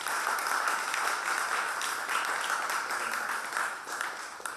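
Audience applauding, many hands clapping together; the applause dies down near the end.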